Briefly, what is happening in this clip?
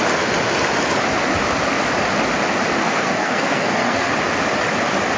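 Mountain stream rushing over rocks as white water, a steady rush of water.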